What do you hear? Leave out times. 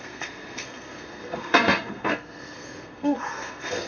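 Cooking pot and lid knocking and clattering as they are handled: a few separate clanks.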